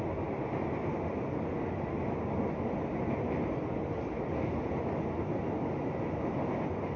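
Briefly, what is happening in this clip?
Electric commuter train (KRL) running at speed, heard from inside the carriage: a steady rumble of wheels on rail and car body noise, with a faint steady high tone over it.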